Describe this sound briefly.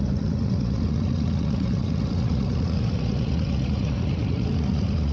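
Chevy Lumina's 2.5-litre Iron Duke four-cylinder engine running loudly and mostly steadily, heard from inside the stripped car.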